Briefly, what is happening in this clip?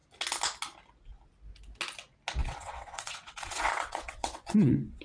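Toffifee packaging crinkling and tearing in several short bursts as the pack is opened.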